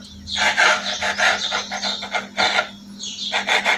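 Kitchen knife scraping and cutting through thin rolled dough against a countertop, in a run of short, irregular scraping strokes, with a faint steady hum underneath.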